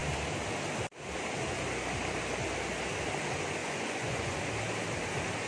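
Steady rushing noise with no separate events in it, cutting out for an instant about half a second in.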